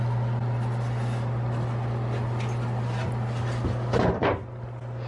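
Two short knocks close together about three and a half seconds in as a wooden cabinet door is handled, over a steady low hum.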